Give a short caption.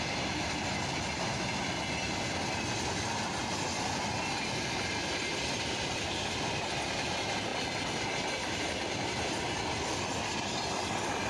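Freight train of covered cement hopper wagons rolling past close by: a loud, steady clatter of steel wheels running over the rails.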